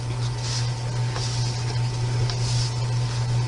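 A steady low hum runs throughout, with a few faint, soft rustles of a hand on paper pages.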